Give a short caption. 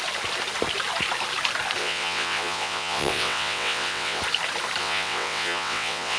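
Small stream trickling and babbling over rocks.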